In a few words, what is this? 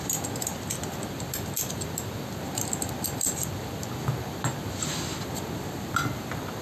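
knife parts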